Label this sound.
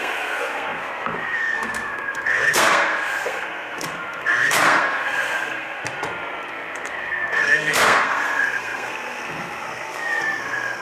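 brad nailer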